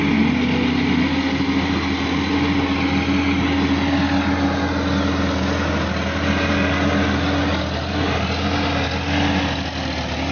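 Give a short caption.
Sonalika DI-50 RX tractor's diesel engine running as the tractor works through a flooded, muddy paddy field.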